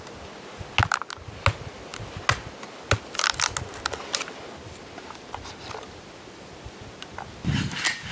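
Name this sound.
hand saw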